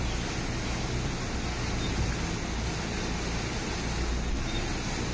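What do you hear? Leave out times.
Steady rushing noise with a low engine hum beneath it, as from a vehicle moving through deep floodwater.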